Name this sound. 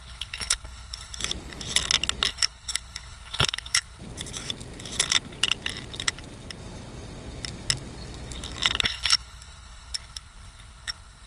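underwater clicks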